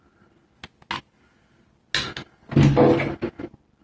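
Handling noise: two light clicks, then irregular rustling and knocking as tools and cables on a cluttered workbench are moved by hand, with louder bursts about two and a half seconds in and again near the end.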